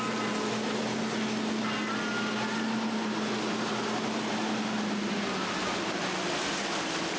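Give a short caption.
Outboard-powered center-console boats running at speed: a steady engine drone over the rush of hull spray and churning water, with wind on the microphone.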